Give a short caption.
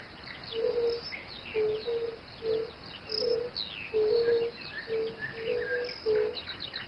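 Chorus of fire-bellied toads calling from the pond.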